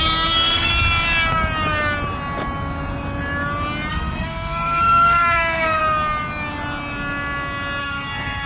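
Cox Tee Dee .020, a tiny two-stroke glow engine, running flat out in a small model biplane in flight: a thin, high whine that rises and falls in pitch as the plane flies by. It is loudest and highest about five seconds in, then drops away. A brief thump hits the microphone at the very start.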